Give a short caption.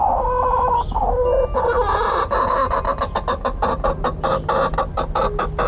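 Easter Egger hen calling.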